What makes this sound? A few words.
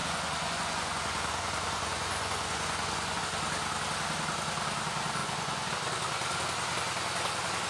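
motorcycle engine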